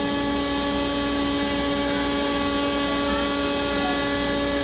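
DeWalt router running as the spindle of a CNC router machine, carving a sign into a wooden board: a steady, even whine with no change in pitch.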